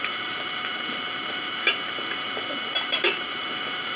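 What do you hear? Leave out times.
A steady hum of room or recording noise, with sharp clicks and taps of eating at a table.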